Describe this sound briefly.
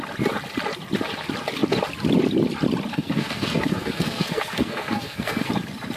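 Rottweiler wading and splashing in shallow water, pawing at it and dunking its muzzle, in uneven splashes.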